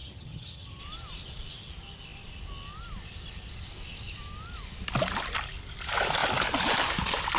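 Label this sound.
fish splashing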